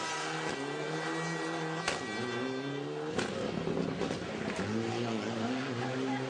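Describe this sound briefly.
Rally car engine at high revs as the car passes.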